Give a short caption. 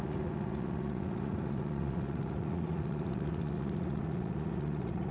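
A boat's engine running steadily under way, an even, unbroken low drone.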